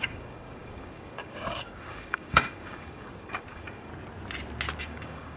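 Scattered light clicks and short scrapes of a steel hatchet head and a sharpening rock being handled, with one sharp click about two and a half seconds in and a run of quick light ticks near the end.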